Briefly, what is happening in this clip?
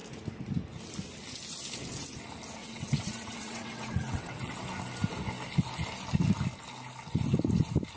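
Water poured from a plastic bucket into a funnel made from a cut plastic bottle on a plastic barrel: a steady gushing stream running into the funnel.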